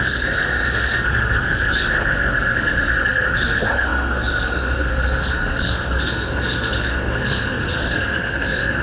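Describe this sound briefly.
Crickets and other night insects calling together.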